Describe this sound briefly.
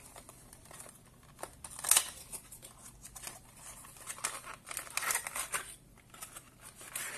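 Hands handling and opening a small cardboard retail box and its plastic packaging: scraping, rustling and sliding of cardboard and plastic.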